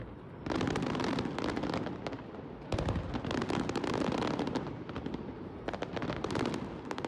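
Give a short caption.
Aerial fireworks display bursting in dense volleys of rapid bangs.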